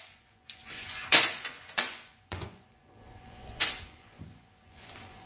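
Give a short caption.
Aerosol brake cleaner sprayed in short hissing bursts to clean a metal mating surface.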